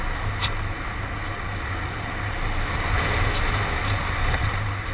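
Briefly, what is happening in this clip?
Airflow rushing and buffeting over a GoPro HD Hero mounted on a ParkZone Radian RC glider in flight.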